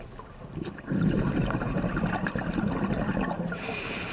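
Water gurgling and trickling with many small crackles, starting about a second in; a faint steady hiss joins near the end.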